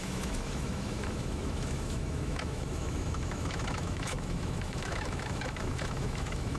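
Cabin noise inside a moving Audi car: a steady low rumble of engine and road, with frequent small knocks and rattles.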